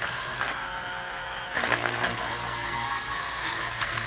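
Homemade mini electric drill, a small DC motor in a white tube turning a thin bit in a brass collet, running and drilling into the end of a soft wooden stick. It gives a steady buzzing whine whose tone changes a few times.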